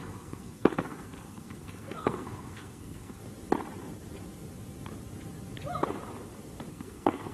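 Tennis ball struck back and forth by racquets in a rally that opens with a serve: about six sharp knocks, one every second and a half or so. A player's short grunt goes with some of the strokes.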